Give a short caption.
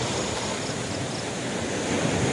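Sea surf washing onto a sandy beach, with wind on the microphone.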